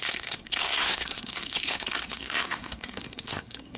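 Plastic trading-card pack wrapping being torn open and crumpled by hand: a dense run of crinkling and crackling that is loudest about a second in and dies away near the end.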